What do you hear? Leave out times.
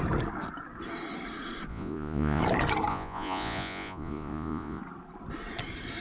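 A diver breathing underwater through a compressor-fed (hookah) regulator.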